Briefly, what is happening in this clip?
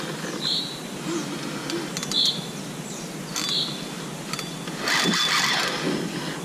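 Spinning reel on a carp rod.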